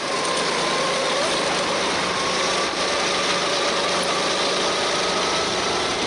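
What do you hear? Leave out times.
Sodikart rental kart's engine heard onboard at racing speed, mixed with the engines of the karts running just ahead.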